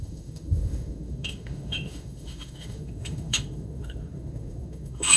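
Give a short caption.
Scattered light clicks and knocks of plastic jugs and cups being handled, over a low steady rumble.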